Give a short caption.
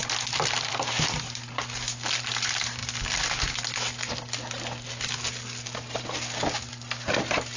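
Foil wrappers of Panini Prizm basketball card packs crinkling and crackling as the packs are handled, in bursts of louder rustling.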